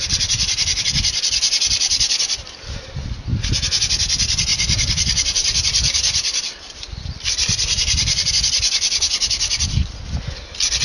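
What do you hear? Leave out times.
Hand-drill friction fire: a wooden spindle spun back and forth between the palms grinds into a wooden hearth board with a dry, raspy rubbing.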